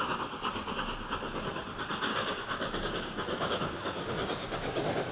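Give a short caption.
Ex-LNER V2 class 2-6-2 steam locomotive working hard with a freight train up a 1 in 75 gradient, its exhaust and the clatter of the train growing steadily louder as it approaches.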